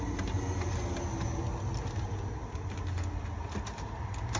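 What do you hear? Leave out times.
Scattered sharp clicks and small rattles of screws being worked loose by hand from a truck's plastic dashboard trim panel, over a steady low rumble.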